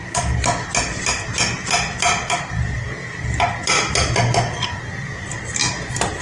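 A metal utensil cutting into an apple cake in a glass baking dish, clinking against the glass: a run of sharp regular clicks, about three a second, then a louder cluster of clinks in the middle and a few more later.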